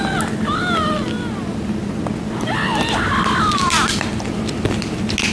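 Small fluffy dog whining in high, wavering tones as it tugs and chews at a cloth doll, with a couple of sharp clicks in the second half.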